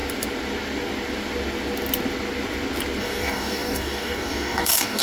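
Lock picks working in a dimple lock cylinder: a few faint metal ticks, then a short clatter of sharp metal clicks about four and a half seconds in, over a steady low hum.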